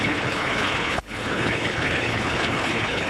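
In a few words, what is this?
engine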